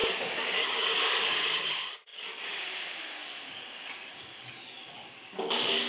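Electric hand drill running as it bores holes in a sheet-metal box frame, cutting off about one and a half seconds in. A quieter stretch follows with a high whine slowly falling in pitch, and near the end a loud power tool, an angle grinder, starts up.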